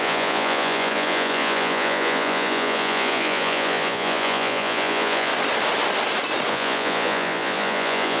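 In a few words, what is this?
freight train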